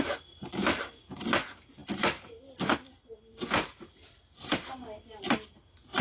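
Knife chopping an onion against a plastic cutting board: about nine sharp cuts, one roughly every two-thirds of a second.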